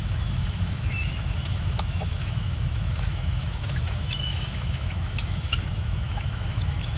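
Outdoor forest ambience: a steady low rumble with scattered short, high bird chirps and a few faint ticks.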